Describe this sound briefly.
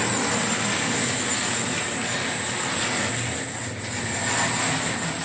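Miniature train on a model railway layout running steadily: a continuous mechanical hum with a thin, steady high-pitched whine over it.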